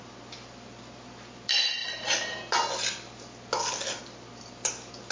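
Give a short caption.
Metal spoon knocking and scraping against a stainless steel mixing bowl while stirring a pasta salad.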